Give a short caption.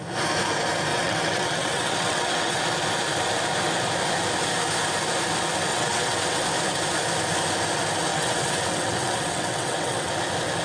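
BRS-3000T titanium canister stove burner running.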